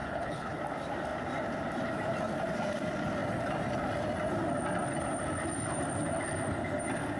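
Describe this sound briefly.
Articulated street tram passing close, its wheels running on the rails as it takes a curve. The sound swells as it goes by.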